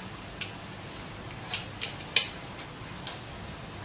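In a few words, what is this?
metal tool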